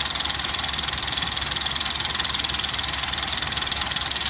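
Film projector running, a fast, even mechanical clatter over a steady low hum.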